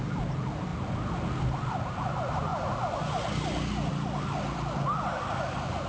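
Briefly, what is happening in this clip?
Police sirens yelping in fast, repeated sweeps over the rumble of passing engines and traffic.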